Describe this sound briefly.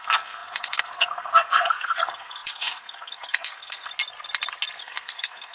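Taro stalks being handled and dropped in a plastic tub: a run of irregular sharp clicks and taps.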